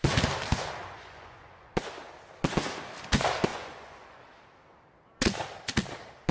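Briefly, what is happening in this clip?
Aerial firework shells going off in a display: about a dozen sharp bangs in quick clusters, each trailing off in a long echoing rumble.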